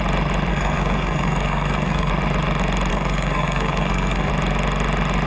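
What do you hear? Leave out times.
Radio-controlled model airplane's engine idling steadily, heard close up from on board the model as it sits on the ground.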